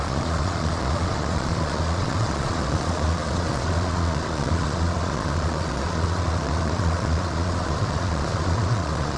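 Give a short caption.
Flowing creek water rushing steadily around the angler, an even rushing noise with a deep rumble underneath.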